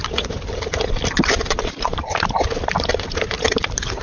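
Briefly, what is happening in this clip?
Close-miked eating sounds: chocolate being bitten and chewed, with many small wet mouth clicks and lip smacks in quick succession.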